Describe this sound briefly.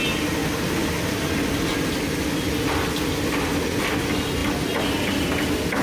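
Chicken deep-frying in a karahi of hot oil with a steady sizzle.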